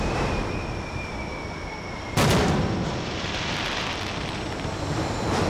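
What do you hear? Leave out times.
Aerial fireworks shells.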